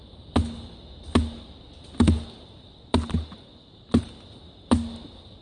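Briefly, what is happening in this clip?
Batoning a Gerber Bear Grylls Ultimate Survival Knife down through a standing log.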